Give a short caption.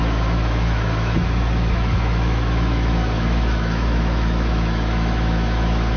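Kubota LX2610 compact tractor's diesel engine running at a steady speed as the loader and grapple work.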